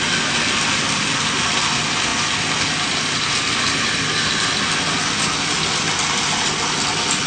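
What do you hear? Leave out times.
N-scale model trains running.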